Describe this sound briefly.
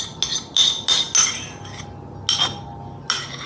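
Metal spoon clinking and scraping against a bowl while melted peanut butter is scraped out.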